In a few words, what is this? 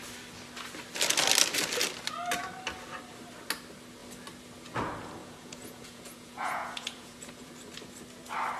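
food handling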